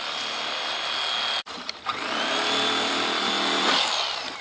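Electric fillet knife motor running with a steady high whine. It cuts off abruptly about one and a half seconds in, starts up again a moment later, and winds down in a falling whine near the end.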